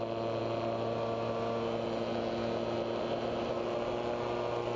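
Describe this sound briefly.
Electric motor and propeller of a HobbyZone Super Cub RC plane whining steadily in flight, heard from a camera on the plane itself.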